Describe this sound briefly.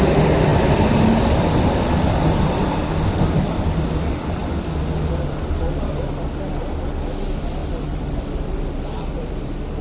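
Hong Kong Light Rail vehicle running along curved track at a stop.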